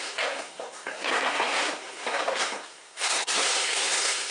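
Plastic and paper shopping bags rustling and crinkling in several bouts as they are rummaged through and a plastic carrier bag is pulled out.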